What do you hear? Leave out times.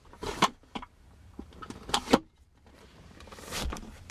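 Handling noise inside a car: a few sharp knocks and clicks with rustling in between, as a hand and the camera move over leather seats and the rear armrest.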